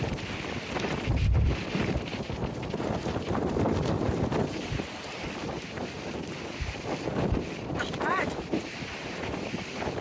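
Strong gusty wind buffeting the microphone, a rough, uneven rumble with a loud surge about a second in.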